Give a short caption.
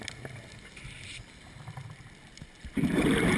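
Scuba diver breathing through a regulator underwater.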